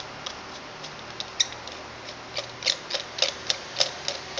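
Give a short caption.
Light metallic clicks and ticks from the metal tube and top cap of a Congestus mechanical mod being handled and screwed together.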